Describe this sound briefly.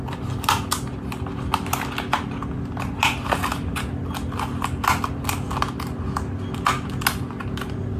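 Pleated paper lamp shade being handled and threaded onto a thin wire frame: irregular small paper crinkles and light clicks. A steady low hum runs underneath.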